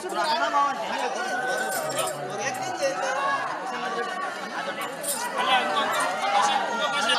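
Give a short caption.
Several people talking over one another: overlapping chatter of many voices at once.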